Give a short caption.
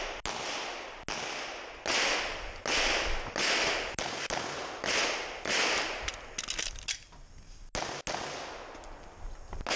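9mm Glock 34 pistol shots fired in quick pairs and short strings, with brief pauses between strings. Each shot is a sharp crack, several trailed by a short echo.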